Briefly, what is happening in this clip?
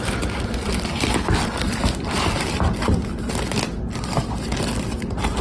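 Thin translucent plastic sleeve crinkling and crackling as a hand grips and lifts a wrapped phone gimbal out of its box, in irregular bursts of crinkles.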